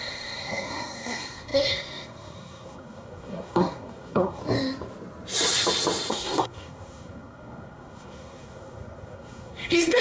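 Mouth-made sipping and slurping noises as a plush toy pretends to drink from a can. The loudest is a hissy slurp of about a second just past the middle, after two light handling knocks.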